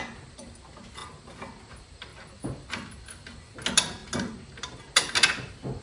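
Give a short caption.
Irregular clicks, taps and light metal clatter of hand tools and small steel parts being handled during reassembly work on a tractor engine.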